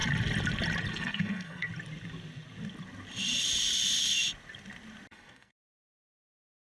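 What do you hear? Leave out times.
Scuba diver breathing through a regulator underwater, heard through the camera housing.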